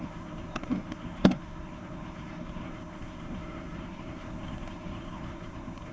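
Steady low electrical hum, with three short mouse clicks in the first second and a half.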